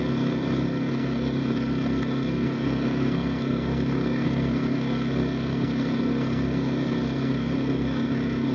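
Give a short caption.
A small boat's engine running steadily at an even speed, with no change in pitch or loudness.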